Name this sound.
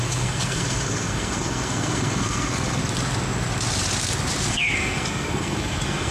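bird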